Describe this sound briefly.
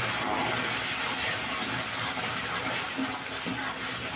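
Water poured into a hot kadai of toasted lentil dhoka mix, hissing and sizzling and slowly dying down as the mix takes up the water. A steel spatula scrapes the pan a few times as it stirs.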